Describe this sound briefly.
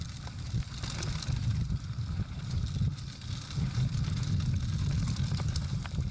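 Mountain bike rolling down a dry, leaf-strewn trail: wind buffeting the camera microphone as a heavy rumble, over a crackle of tyres on dry leaves and dirt and small rattles of the bike over bumps.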